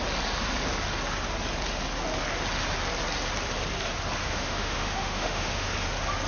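Steady, even rushing noise, like falling or running water, with faint voices murmuring in the background.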